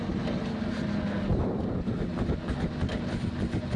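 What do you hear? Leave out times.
Skoda WRC rally car's turbocharged four-cylinder engine running hard at a steady pitch, heard from inside the cockpit over road and drivetrain noise.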